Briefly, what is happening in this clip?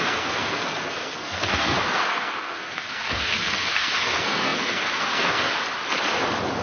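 Small sea waves breaking on a pebble beach and washing back over the stones.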